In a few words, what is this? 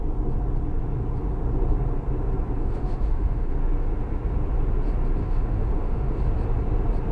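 electric car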